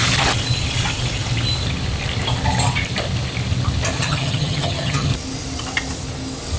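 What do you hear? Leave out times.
Commercial kitchen at work.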